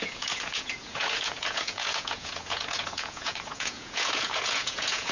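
Clear plastic parts bags crinkling and rustling as they are handled and opened, in irregular crackles, with a busier stretch a little past three and a half seconds in.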